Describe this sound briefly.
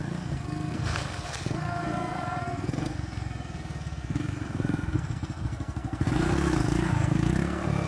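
Small motorcycle engine revving up and easing off over and over, with several loud swells, as the rider lifts the front wheel in wheelies. A few sharp clicks and knocks are heard along the way.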